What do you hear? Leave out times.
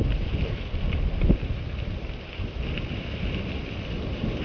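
Wind buffeting the microphone of a camera on a moving mountain bike, a low rushing noise that swells into loud gusts several times, mixed with the rumble of tyres rolling over a dirt and rock trail.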